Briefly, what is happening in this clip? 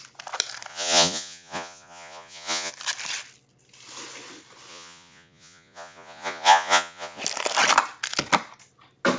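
A sealed hockey card box and its packs being torn open by hand: a run of irregular ripping and crinkling of the wrappers, some louder rips among softer rustling.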